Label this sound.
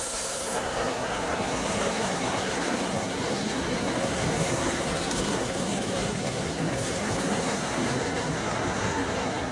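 train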